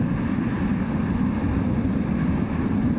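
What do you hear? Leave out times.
Freefall wind rushing over a skydiver's camera microphone: a loud, steady, deep rumbling rush.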